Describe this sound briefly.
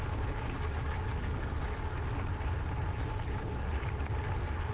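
Gravel-bike tyres rolling over a gravel road with wind buffeting the microphone: a steady low rumble under an even gritty hiss, with a faint constant hum on top.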